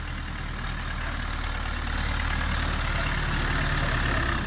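Ursus C-360 tractor's four-cylinder diesel engine running steadily as the tractor drives slowly past close by, growing louder as it nears.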